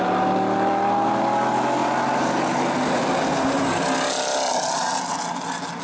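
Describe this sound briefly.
Sunred Ford GT race car's V8 accelerating hard, its note rising through the revs and dropping back at each upshift, several times over.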